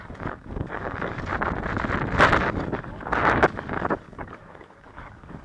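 Wind rushing over an action camera's microphone during a mountain bike descent on rocky singletrack, with the bike rattling and its tyres crunching over stones. Two louder bursts of rattle come near the middle.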